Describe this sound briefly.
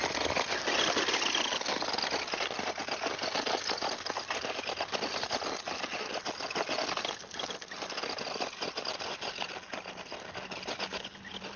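Electric motor of a vintage Kyosho Raider 2WD radio-controlled buggy whining as it drives and speeds up and slows, its tyres crunching over loose gravel.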